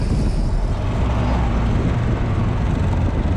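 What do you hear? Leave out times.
Alfa Romeo Spider driving down a mountain pass.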